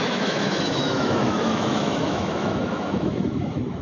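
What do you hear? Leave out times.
Delta Boeing 757-200 twin-engine jet on landing approach, its engine roar building as it nears.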